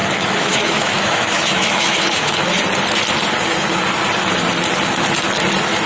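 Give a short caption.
Instant noodles simmering in water in a wide pan: steady bubbling with many irregular small pops and crackles.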